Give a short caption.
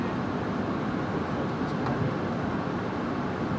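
Steady flight-deck noise of a Boeing 747-8F on final approach.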